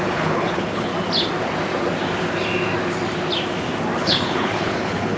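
A few short, high bird chirps, each sliding down in pitch, over a steady low drone from the diesel engines of a towboat pushing a string of barges.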